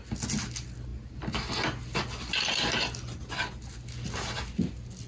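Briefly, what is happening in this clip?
Woven tapestry book cloth being unfolded and spread out on a table by hand: a series of short rustles.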